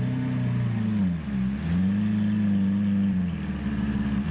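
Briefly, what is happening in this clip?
Lamborghini Aventador's V12 engine being revved repeatedly while stationary, its pitch climbing and dropping several times.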